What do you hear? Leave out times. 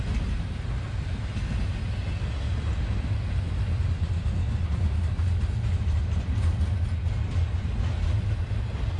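Double-stack intermodal freight train's well cars rolling past: a steady, heavy rumble of steel wheels on rail.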